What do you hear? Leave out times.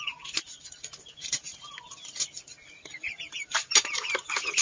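Chickens clucking in the background, with scattered sharp clicks and knocks from fish being cleaned with a knife and from basins and a bamboo sieve basket being handled.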